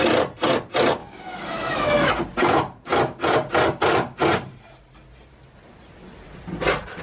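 Wooden drawer being worked in its plywood cabinet: wood rubbing and scraping on wood in a run of short strokes, one of them a longer squeaky slide, then a single knock near the end.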